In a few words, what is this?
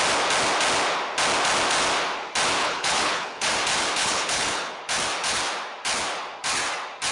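pistol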